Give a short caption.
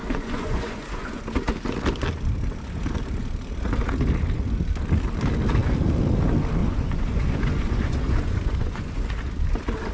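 Mountain bike riding down a dirt trail: wind rumbling on the microphone over the rolling of the tyres, with occasional sharp knocks and rattles from the bike over rough ground.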